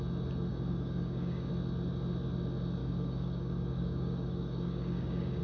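Steady low hum with several held tones, unchanging and without any distinct sounds.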